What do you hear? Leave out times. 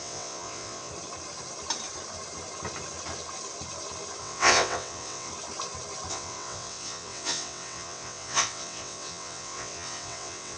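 Curry gravy simmering and bubbling in a pan, with a steady hiss, as pieces of fried chicken are dropped in with a metal spatula.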